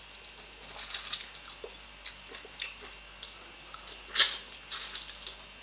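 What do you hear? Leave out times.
A person eating fish head and stockfish by hand.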